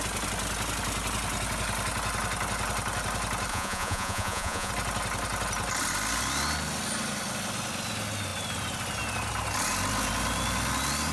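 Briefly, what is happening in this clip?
Doosan DE12TIS inline-six turbodiesel idling steadily.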